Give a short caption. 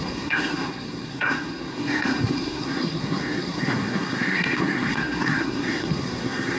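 Crows cawing again and again over a low steady rumble.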